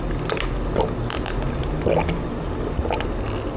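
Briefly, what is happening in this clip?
A person drinking from a glass of iced drink.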